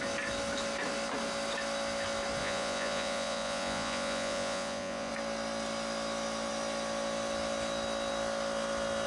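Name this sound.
air hose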